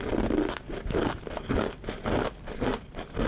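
Thin ice being chewed, close to a lavalier mic: a crisp crunch about twice a second.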